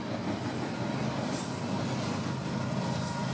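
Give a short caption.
A loaded double-stack container freight train rolling steadily past at close range: a continuous rumble of steel wheels on rail with scattered clicks and brief squeals.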